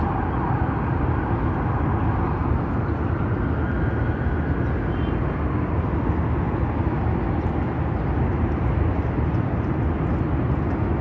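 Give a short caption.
An emergency-vehicle siren wailing.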